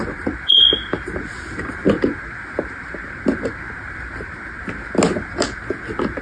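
Scattered light clicks and knocks of a tumbler spinner's plastic parts being handled and fitted onto its metal rod, with a sharp click and a brief high ring about half a second in, over a faint steady hiss.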